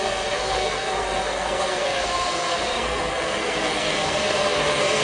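Electric multiple-unit passenger train approaching on the near line: steady running noise with a faint whine, growing a little louder as it nears.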